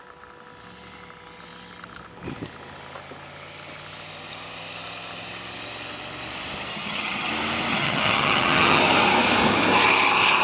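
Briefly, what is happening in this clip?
Engines of two 4x4s, a Dodge Ram pickup and a Mitsubishi Pajero, running hard under acceleration as the trucks race across a field and approach.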